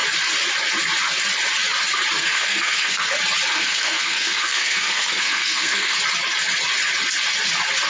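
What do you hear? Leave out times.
Steady, even hiss like running water, with a couple of faint clicks.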